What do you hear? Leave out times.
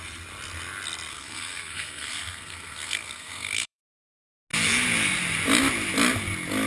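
Motocross bike engine revving up and down again and again as it is ridden hard.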